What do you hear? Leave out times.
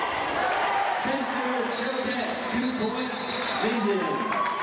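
Basketball dribbled on a hardwood gym floor during play, with the crowd's voices and shouts carrying through the gymnasium.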